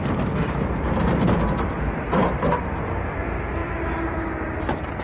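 Busy outdoor traffic noise: a steady rumble of vehicles with a few scattered knocks and clatter.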